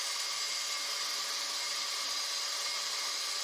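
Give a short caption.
Handheld angle grinder running steadily, its abrasive disc grinding a high-carbon steel file clamped in a vise, with a high motor whine over the grinding hiss. This is the rough shaping of a knife blank's outline from the old file.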